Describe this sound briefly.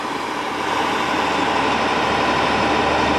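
Railway snow-removal train working close by.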